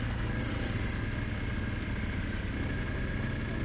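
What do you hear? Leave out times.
Motorcycle engine running steadily on the move, with a faint whine over it; most likely the Honda CRF250Rally's single-cylinder engine.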